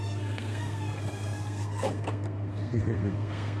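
Hubsan X4 H107D+ micro quadcopter's motors whining with small wavering shifts in pitch, then a click about two seconds in as it touches down, after which the whine fades out.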